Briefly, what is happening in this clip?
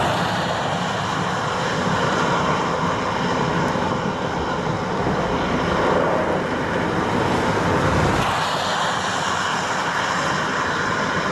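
Cars driving through standing floodwater on a wet road, their tyres hissing and throwing up spray over steady rain, with the sound changing abruptly several times.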